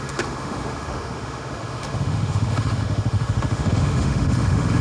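Bajaj Pulsar NS200 motorcycle's engine running on the move, getting louder about two seconds in, with a sharp click about half a second in.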